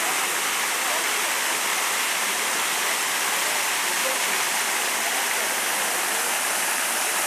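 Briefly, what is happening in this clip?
Artificial waterfall pouring down a rock face into a pond: a steady, unbroken rush of falling and splashing water.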